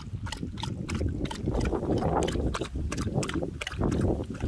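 Golden retriever lapping water from a small bowl, a wet lap about three times a second, a little louder near the end. Strong wind rumbles on the microphone underneath.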